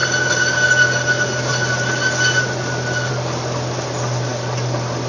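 Amusement-park train ride running, heard from an open passenger car: a steady rumble with a high, steady squeal over it that fades out about three seconds in.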